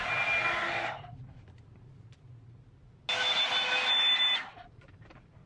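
Revlon hair dryer brush blowing air through damp hair in two bursts of about a second each. Each is a loud rush of air with a thin high motor whine, switching on and off abruptly.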